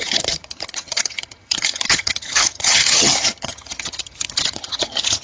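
Wrapper of a baseball card pack crinkling and being torn open, with one longer, louder tear about two and a half seconds in.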